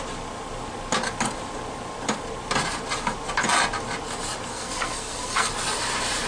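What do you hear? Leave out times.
The plastic cabinet of a Sony FH-B50CD stereo receiver being slid down over its metal chassis and pressed into place: scraping and rubbing with a long series of sharp clicks and knocks.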